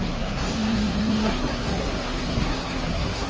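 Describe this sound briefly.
Steady rushing cabin noise inside an Airbus A380 rolling out on the runway after landing, with a few light clicks.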